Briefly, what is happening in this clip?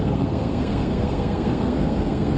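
Engine and propeller of a giant-scale RC Piper Cub running steadily at flying speed, heard from a camera mounted on the airframe, with heavy wind rush over the microphone. The engine note holds nearly level, wavering only slightly.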